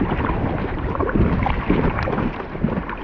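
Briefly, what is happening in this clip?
Wind buffeting the microphone over water splashing against a kayak, a loud, gusty rush that never lets up.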